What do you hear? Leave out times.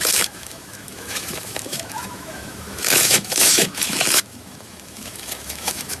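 Hands squeezing and pressing slime.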